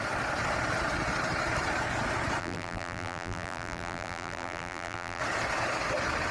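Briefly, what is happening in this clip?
Diesel engine of a 2006 International 4300 flatbed truck running steadily, with a few faint clicks.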